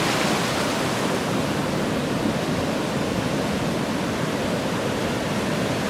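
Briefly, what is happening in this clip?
Ocean surf: waves breaking in a continuous wash.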